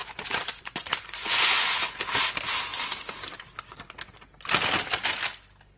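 Baking paper crinkling as it is lifted and folded, with crisp oven-dried grated turmeric rattling and sliding off it into a steel mixer-grinder jar. A busy run of small clicks and rustles, with two louder rushes, that stops shortly before the end.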